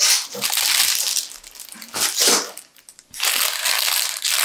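A clear plastic bag around a shipped plant crinkling as hands handle it, in three stretches; the last, starting about two thirds of the way in, is the longest and loudest.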